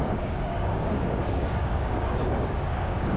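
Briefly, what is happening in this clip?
Ferry under way: a steady low rumble of engine and water noise, with wind on the microphone.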